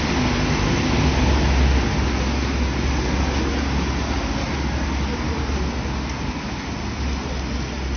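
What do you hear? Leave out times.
City street traffic noise: a steady hiss with a low rumble underneath.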